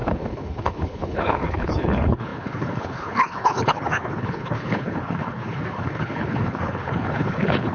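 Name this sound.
wind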